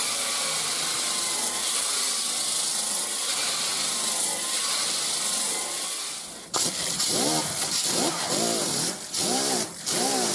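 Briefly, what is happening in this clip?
Corded variable-speed sander/polisher with a coarse 36-grit fibre resin disc grinding bare sheet metal over a glued patch panel seam: a steady grinding hiss with a wavering motor whine, the prep before body filler.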